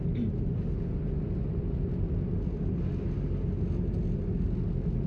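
Steady road and engine noise of a moving car heard from inside the cabin, a constant low rumble with no change in speed.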